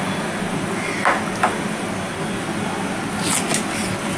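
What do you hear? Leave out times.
Plastic spoon stirring grated potato into a simmering mixture in a nonstick pan.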